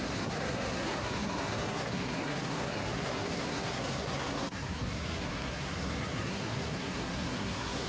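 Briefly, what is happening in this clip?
Ocean surf breaking and washing up on a sandy beach.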